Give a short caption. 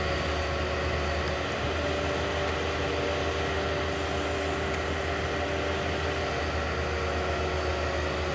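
Self-propelled grape harvester's engine running steadily while it raises and tips its grape hoppers, with faint tones that come and go over the hum.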